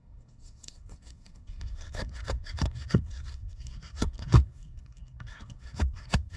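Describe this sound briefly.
Machete blade cutting into and splitting a dry stick for fire kindling: a quiet start.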